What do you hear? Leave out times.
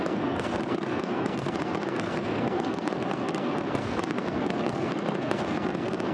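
Aerial fireworks shells bursting in rapid, unbroken succession, the bangs running together into a steady, dense rumble.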